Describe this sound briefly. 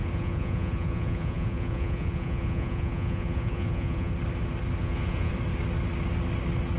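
Diesel engine running steadily, a constant low rumble with a droning hum.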